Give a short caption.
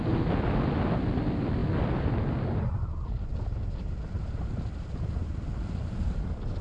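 Airflow buffeting the microphone in paragliding flight.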